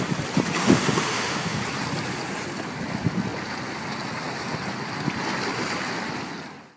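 Wind rushing over the microphone above choppy water lapping against a rocky shoreline, with a few low gusty bumps. The sound cuts off suddenly near the end.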